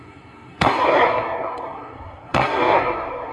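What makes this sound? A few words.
pistol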